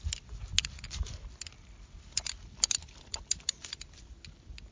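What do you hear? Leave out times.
Irregular sharp clicks, slaps and rustling as a caught fish is handled on a nylon net and unhooked.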